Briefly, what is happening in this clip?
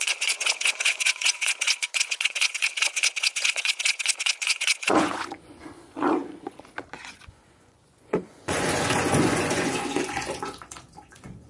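Breathing Mobile Washer plunger pumped quickly up and down in a bucket of rinse water, making an even, rapid run of sloshing strokes.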